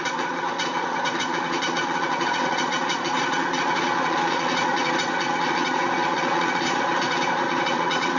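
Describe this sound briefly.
Kawasaki H2 750cc air-cooled three-cylinder two-stroke engine in a go-kart, idling with a fast, dry rattle.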